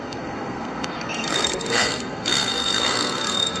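A 4000-size spinning reel ratcheting steadily under the strain of a big hooked drum, its mechanism clicking as line is worked against the fish, with a thin high whine joining in the second half.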